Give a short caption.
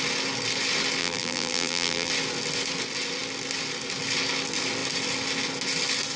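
Stick-welding arc of a 3/32-inch E7018 electrode burning in a continuous run, sizzling steadily, with a steady low hum underneath.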